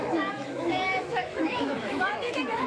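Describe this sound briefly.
A group of children and adults chattering and laughing over one another, many voices overlapping with no single speaker.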